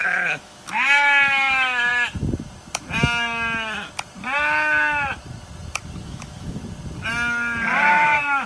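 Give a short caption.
A sheep bleating over and over, while an electric sheep-shearing handpiece runs with a steady high hiss.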